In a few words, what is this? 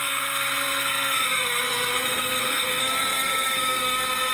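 drone motors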